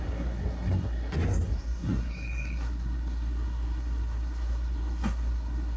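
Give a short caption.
Inside a Fukui Railway F1000 tram standing at a stop: its equipment hums low and steady.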